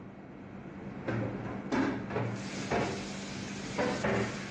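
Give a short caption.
Irregular knocks and clunks of tableware being handled on a table.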